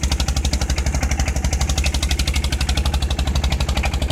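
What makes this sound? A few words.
boat engine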